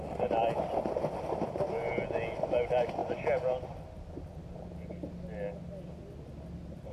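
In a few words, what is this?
wind noise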